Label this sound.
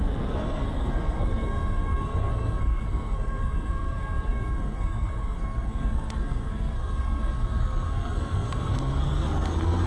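freight train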